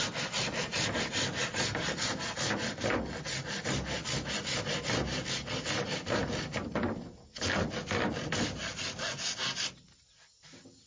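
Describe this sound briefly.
Handsaw cutting through a wooden board in rapid, rhythmic strokes.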